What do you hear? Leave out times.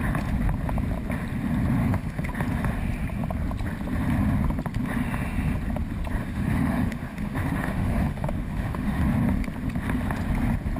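Sea kayak being paddled: water splashing and lapping at the hull in an uneven rhythm of strokes.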